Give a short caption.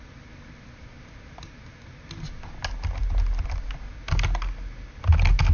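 Typing on a computer keyboard.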